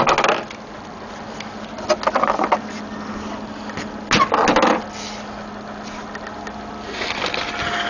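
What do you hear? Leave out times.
Handling noise from a portable record player and a record: scattered clicks, knocks and short rustling scrapes.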